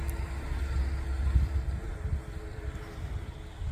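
Steady low outdoor rumble with a faint steady hum over it that fades out near the end.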